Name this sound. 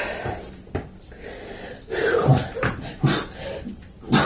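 breathing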